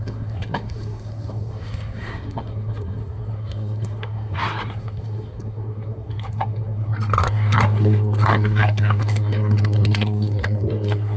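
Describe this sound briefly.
A dog crunching and chewing dry kibble taken from a hand.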